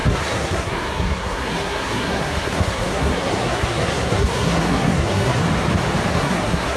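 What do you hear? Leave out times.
Heavy surf, raised by an approaching hurricane, breaking and washing up a sandy beach, with gusty wind buffeting the microphone in low rumbles.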